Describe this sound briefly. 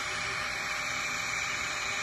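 TIG welding arc running with a steady, even hiss during the fill pass on a 2-inch pipe joint, as the groove is brought up flush before capping.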